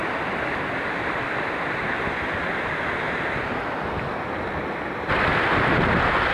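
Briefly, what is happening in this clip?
Steady rushing of a rocky mountain stream.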